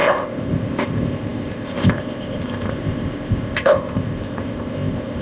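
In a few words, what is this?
cooking pot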